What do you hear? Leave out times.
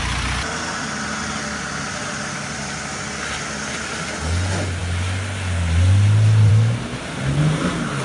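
Toyota Land Cruiser 60-series engine revving in repeated bursts as it crawls through a flooded, muddy track, the pitch climbing and falling with each blip of throttle.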